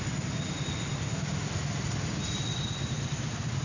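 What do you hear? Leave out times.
Steady city-street traffic noise, dominated by a low engine rumble from motor vehicles.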